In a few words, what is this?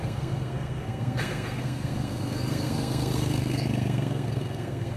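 motor vehicle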